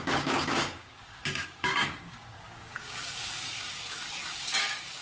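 Crushed tomato going into hot oil and spice paste in a nonstick pan, sizzling hard as a steel spoon scrapes and stirs it. A couple of sharp clanks of the spoon on the pan come about one and two seconds in, then a steady frying hiss from about three seconds.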